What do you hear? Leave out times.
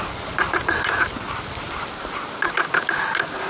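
Sled dogs yipping and barking in short, high calls that come in two clusters.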